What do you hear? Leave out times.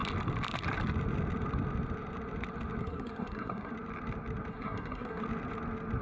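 Vehicle engines running steadily, with a few short bursts of crackle.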